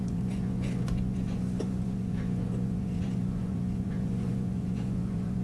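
A steady low electrical-sounding hum with faint crunching clicks of a snack being chewed over it.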